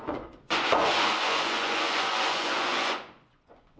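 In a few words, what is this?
water spray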